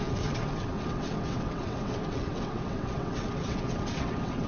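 Steady low background noise with a faint, even hum and no distinct event.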